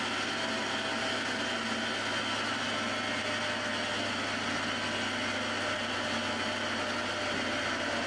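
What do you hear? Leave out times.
MX-180D 600 W mini metal lathe running steadily with its motor and gear whine while a drill bit in the tailstock chuck is hand-fed into the spinning workpiece.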